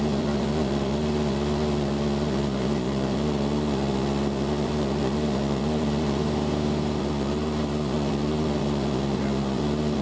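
Cessna 172's piston engine and propeller running steadily in cruise, heard inside the cabin.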